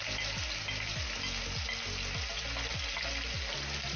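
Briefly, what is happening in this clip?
Chopped onions sizzling and crackling as they fry in hot oil in a kadai, with a wooden spatula scraping and stirring them in the pan.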